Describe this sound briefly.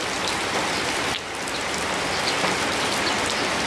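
Steady rain falling, an even hiss dotted with many separate drop hits.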